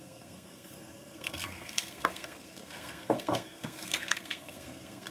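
Wooden spoon stirring rice cakes and spicy sauce in a metal wok. Irregular scraping and wet squishing strokes, with one sharp click near the end.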